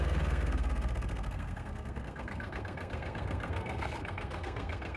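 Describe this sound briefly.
A 16-horsepower compact tractor engine runs under load while pulling a plastic mulch film layer.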